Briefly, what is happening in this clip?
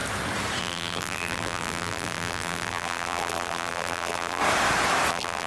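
Heavy rain pouring steadily, with a few sharp drip clicks.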